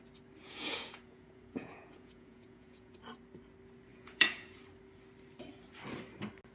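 Metal spoon scooping mashed potatoes from a ceramic serving bowl onto a plate: soft scraping with a few sharp clinks of spoon on dish, the loudest about four and a half seconds in. A faint steady hum lies underneath.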